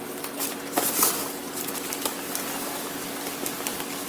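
Foam packing peanuts rustling and clicking as a hand digs through them in a styrofoam cooler. There are irregular small clicks throughout, a sharper one about a second in, over a faint steady hum.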